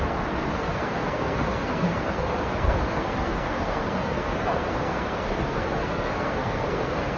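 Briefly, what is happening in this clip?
Mountain river water rushing steadily over shallow stony riffles.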